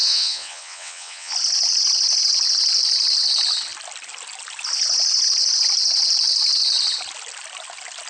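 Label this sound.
crested jay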